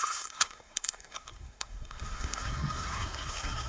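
Fishing reel being worked: a few separate clicks, then from about two seconds in a steady whirring of the reel being wound, with low wind rumble on the microphone.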